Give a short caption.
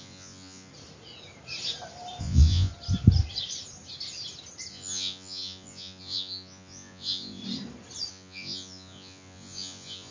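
Many small birds chirping and singing over each other throughout.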